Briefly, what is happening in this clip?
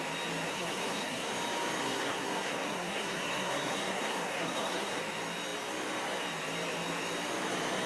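Dyson V8 cordless stick vacuum running on standard suction as it is pushed over the floor: a steady rush of air with a high motor tone running through it.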